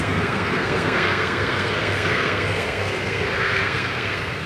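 Porter Airlines Dash 8-400 turboprop rolling down the runway for takeoff, its engines and propellers giving a steady drone that eases off slowly near the end.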